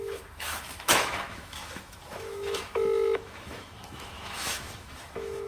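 British telephone ringback tone from a mobile phone on speaker. It is the double ring of two short steady tones and a pause, repeating about every three seconds, as the call rings out unanswered. A sharp click comes about a second in.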